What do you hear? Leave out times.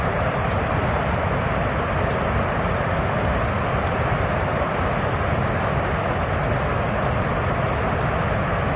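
Steady roar of high-volume water rushing down the Oroville Dam spillway: an even, unbroken rushing noise with no rise or fall.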